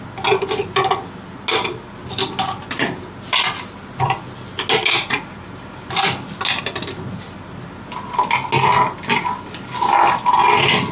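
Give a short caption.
Small toy fighter jets being picked up and set down on a hard surface: irregular clicks, taps and short bursts of clatter with quiet gaps between.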